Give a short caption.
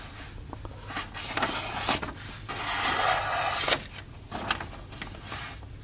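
Kitchen knife blade sawing back and forth on a tomato's skin in a series of rubbing, scraping strokes, ending in two sharp knocks as the blade comes through onto the glass plate beneath.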